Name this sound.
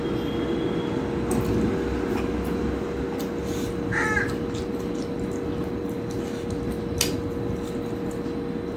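bird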